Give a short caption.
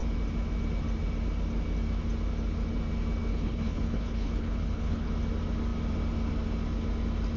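Helicopter engine and rotor running steadily.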